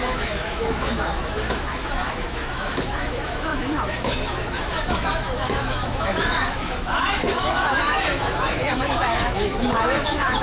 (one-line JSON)
{"title": "竹東中央市場, Zhudong Township - The sound of vendors", "date": "2017-01-17 11:18:00", "description": "Walking in the indoor and outdoor markets", "latitude": "24.74", "longitude": "121.09", "altitude": "123", "timezone": "GMT+1"}